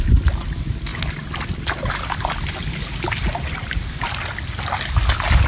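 Gusty wind buffeting the microphone in low rumbles, strongest at the start and again near the end. Over it come scattered small rustles and splashes as people wade through grass and shallow muddy water.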